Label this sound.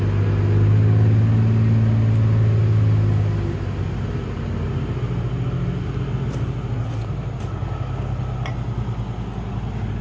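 engine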